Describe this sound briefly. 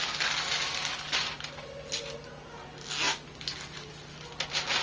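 Gift-wrapping paper crinkling, rustling and tearing as presents are unwrapped, in irregular bursts.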